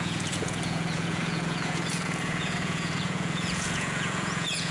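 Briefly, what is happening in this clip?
Outdoor ambience of many small birds chirping and whistling.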